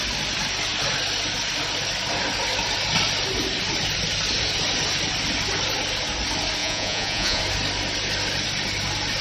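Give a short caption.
Bottle filling and capping line machinery running: a steady hiss and whir from the machines and conveyor, with a few light clicks.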